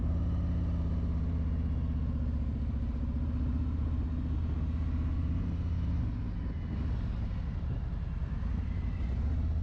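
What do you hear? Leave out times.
2021 Harley-Davidson Road Glide's Milwaukee-Eight 107 V-twin running as the bike rolls off at low speed, its low rumble swelling a few times as the throttle opens.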